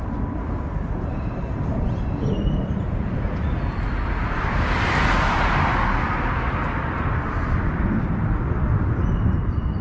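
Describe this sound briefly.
Street traffic: car and bus engines running in a steady low rumble.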